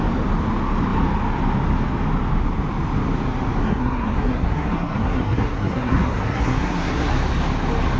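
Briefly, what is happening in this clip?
Street traffic.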